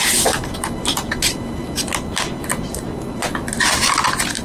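Pages of an album photo book being turned by hand: scattered light paper clicks and soft rustles, with a few louder page swishes in the last second and a half.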